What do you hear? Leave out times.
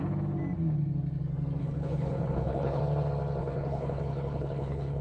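Nissan 370Z's 3.7-litre VQ37VHR V6 cold-started: a brief crank.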